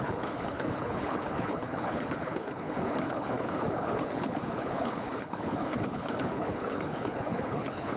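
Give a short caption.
Miniature railroad train rolling along the track, heard from aboard a riding car: a steady rumble of the cars with frequent small clicks and rattles of the wheels on the rails.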